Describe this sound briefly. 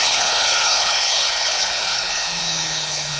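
Circular saw's brushed commutator motor running flat out on a test run.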